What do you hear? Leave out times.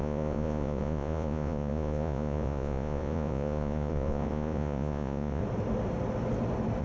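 Steady road and engine noise inside a Honda Odyssey's cabin as it cruises at an even speed through a road tunnel, tyre roar echoing off the tunnel walls, with a faint steady hum under it.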